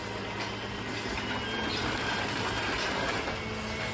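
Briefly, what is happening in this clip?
CrushR truck-mounted dumpster compactor at work: the truck's engine and hydraulics run with a steady hum while the toothed roller drum crushes wood, cardboard and scrap in the dumpster, with continual cracking and crunching that swells and eases as it works through the load.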